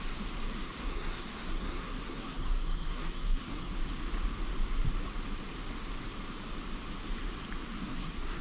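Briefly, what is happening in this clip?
River rapids rushing around a moving canoe: a steady rush of whitewater with a deep rumble underneath.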